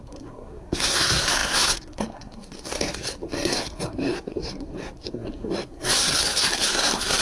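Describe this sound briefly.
Crunching bites and chewing of a frosty chunk of refrozen ice.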